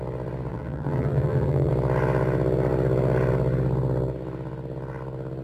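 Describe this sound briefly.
Propeller aircraft engines droning steadily, one continuous pitched hum.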